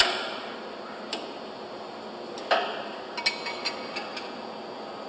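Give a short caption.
Metal hand tools clicking and clinking on the steel coupler bolts of a concrete pump's piston rod as they are torqued down.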